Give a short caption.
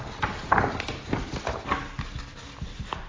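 Sheets of paper rustling and being handled on a desk, with scattered light taps and knocks as a fresh blank sheet is laid down.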